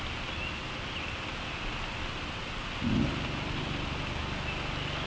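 Steady hiss of rain falling outdoors, with a brief low rumble about three seconds in.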